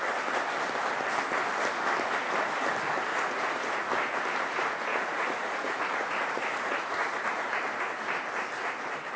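Audience applauding steadily, starting to die away at the very end.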